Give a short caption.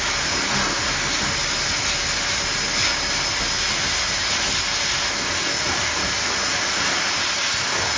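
Dog-grooming blower dryer blowing air through its hose into a German Shepherd's thick coat: a steady rushing hiss with a thin, unchanging high whine.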